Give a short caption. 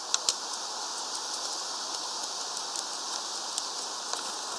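Irregular sharp clicks and rattles, some in quick clusters, of white wagtails pecking and shuffling through sunflower seed husks on a plastic feeder tray, over a steady background hiss.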